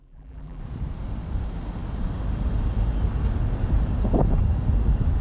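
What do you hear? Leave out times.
Road traffic.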